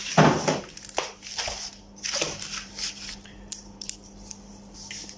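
A sheet of paper being handled, rustling in several short bursts, then a few light clicks and taps, over a faint steady hum.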